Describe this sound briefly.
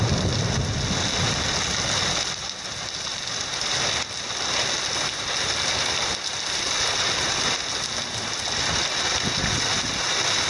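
Heavy rain pouring down steadily.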